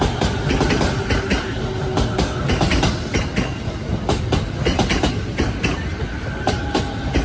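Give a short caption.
A blue-and-cream Sobu/Yokosuka Line electric commuter train pulls into the platform alongside, its wheels clattering over the rail joints.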